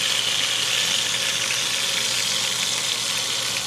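Butter and chicken juices sizzling steadily in an enamelled Dutch oven as the seared chicken thighs are lifted out, with a range-hood vent fan humming underneath.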